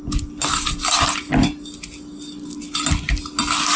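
Wet squishing and squelching as a hand turns small bangamary fish in a thick seasoning-and-flour paste in a stainless steel bowl, in two bouts with small clicks. There is a sharp knock between them.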